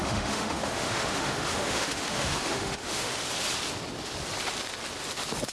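Steady rustling and brushing noise as people push through dense stinging nettles, with clothing rubbing close against the microphone.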